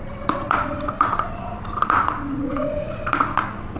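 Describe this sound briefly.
Crisp bites and crunches of a dry snack being bitten and chewed close to the microphone: about nine sharp cracks, unevenly spaced, some in quick pairs.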